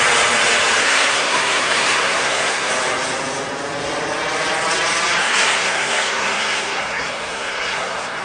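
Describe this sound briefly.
Kingtech K102 model jet turbine in a radio-controlled Mirage 2000 flying past.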